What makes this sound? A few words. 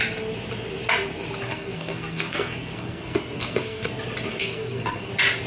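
eating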